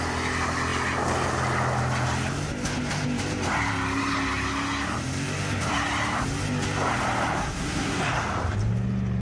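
Dodge Ram 2500 pickup doing a burnout: the engine revs hard, its pitch rising and falling, while the spinning rear tyres screech in repeated bursts.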